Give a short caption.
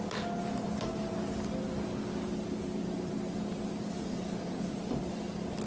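Stiff photo-album pages being handled and turned: a few sharp clicks and knocks.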